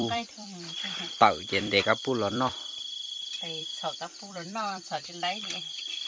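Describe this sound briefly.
Crickets trilling at a steady high pitch in long stretches broken by short pauses, with people talking over them.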